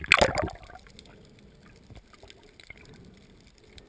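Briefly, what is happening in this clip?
Underwater water noise through a GoPro's waterproof housing.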